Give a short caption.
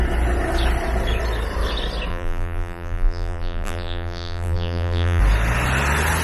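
Street ambience with small birds chirping.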